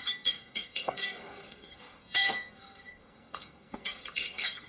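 Metal fork clinking and scraping against a bowl while picking up the last noodles. There are several quick clicks, and the loudest strike comes about two and a half seconds in, with a short ring.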